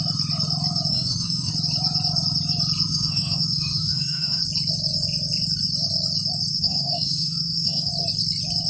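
Steady, high-pitched chorus of crickets trilling, with a bird repeating short, lower notes about once a second.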